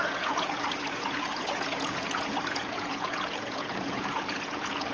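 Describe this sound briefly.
Shallow stream running over flat stones and rocks: a steady rush with trickling.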